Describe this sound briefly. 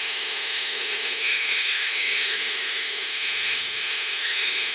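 Metal lamp parts handled on a workbench, with short scrapes and clunks.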